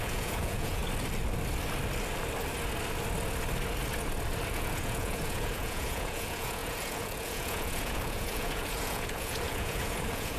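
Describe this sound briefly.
Steady road and tyre noise from a mamachari city bicycle being ridden, with a low rumble underneath and a faint steady hum.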